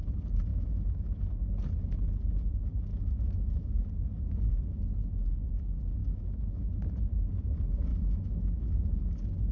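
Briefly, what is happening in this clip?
Vehicle driving on a gravel dirt road, heard from inside the cab: a steady low rumble of engine and tyres on gravel.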